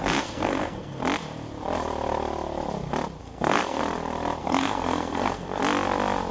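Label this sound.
dirt bike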